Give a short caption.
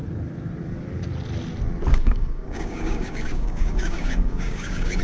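Steady low hum of a boat's motor as the boat turns slowly on the lake.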